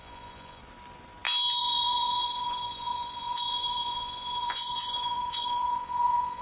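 Tibetan singing bowl sustaining a steady ringing tone, with a slow wavering swell in its loudness. Bells are struck five times over it, starting about a second in; the first strike is the loudest.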